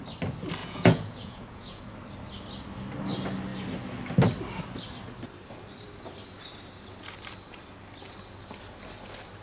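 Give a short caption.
Several sharp knocks and clunks from a minibus's doors and cargo being handled, over small birds chirping.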